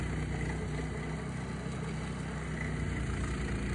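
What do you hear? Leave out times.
Walk-behind snowblower engine running steadily as the machine clears and throws snow.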